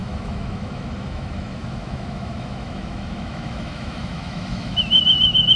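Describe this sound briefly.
Steady low rumble of a train.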